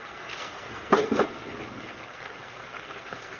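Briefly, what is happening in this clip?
Chicken, shrimp and peppers sizzling steadily in a hot wok, with a few sharp clacks and knocks of a wooden spoon against the wok as the stir-fry is tossed.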